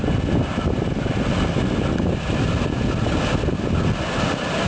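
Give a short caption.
Diesel engine of an inland motor cargo barge running steadily as it passes close by and moves off, with its propeller wash churning the water.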